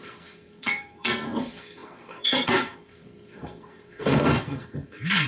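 Dishes and cutlery clinking and knocking at a kitchen sink and dish rack, in a few separate clatters. Near the end comes a short low sound that rises and falls twice.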